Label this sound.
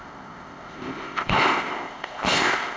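shotgun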